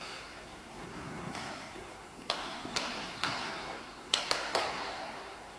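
Six sharp knocks on a hard surface, echoing in a large hall: three evenly spaced about half a second apart, then three more in quick succession about a second later.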